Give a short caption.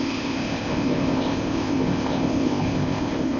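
RER B electric commuter train moving along the platform.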